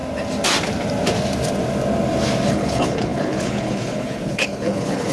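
Firewood being loaded into a wood stove: a sharp knock about half a second in and another near the end, with lighter wooden and metal clunks between, over a steady low hum.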